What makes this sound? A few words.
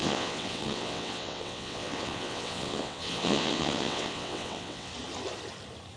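water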